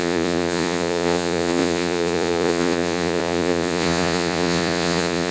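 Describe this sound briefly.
Roach Gator Singulator powered roller conveyor running, its steel rollers rattling steadily as cardboard boxes travel over them, with a few sharp knocks along the way.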